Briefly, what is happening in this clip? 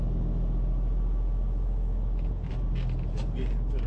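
Peterbilt 379 semi truck's diesel engine heard from inside the cab while driving, a steady low drone whose pitch shifts a few times.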